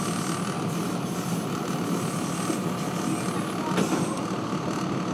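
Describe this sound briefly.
Subway train running along open track, heard from inside the lead car.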